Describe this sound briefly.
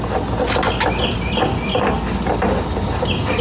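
A bird chirping faintly.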